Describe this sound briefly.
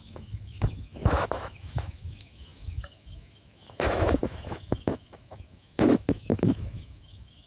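An insect's steady, high-pitched, slightly pulsing trill, with irregular low rumbles of wind on the microphone and several sharp knocks from the camera being handled.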